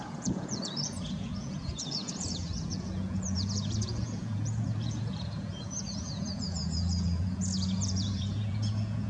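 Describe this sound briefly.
Many small birds chirping and trilling in forest, a steady chorus of short high calls, over a low steady hum.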